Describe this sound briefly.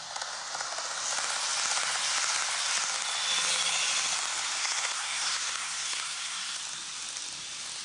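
KATO N-gauge E4 Series 'Max Toki' eight-car model Shinkansen running on TOMIX canted track: the steady whirring running noise of its wheels on the rails and its motor.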